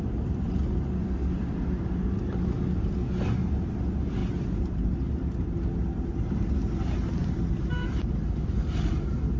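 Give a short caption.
Steady engine and tyre rumble of a moving car, heard from inside its cabin.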